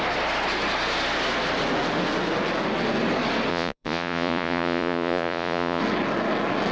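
F-14 Tomcat fighter's twin jet engines making a loud, steady rushing roar as it makes a high-speed banking pass. The sound briefly cuts out for a split second a little past the middle.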